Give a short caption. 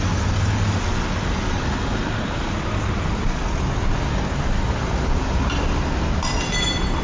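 City street traffic.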